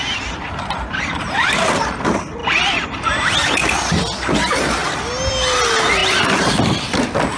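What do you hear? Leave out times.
Electric RC short-course trucks running on grass: a motor whine rising and falling in pitch, broken by many sharp knocks and clatters of the chassis hitting the ground and obstacles.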